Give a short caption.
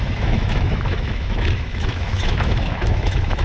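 Wind buffeting an action camera's microphone while a mountain bike rides a rocky dirt trail, with frequent short clicks and knocks from the tyres and bike rattling over stones.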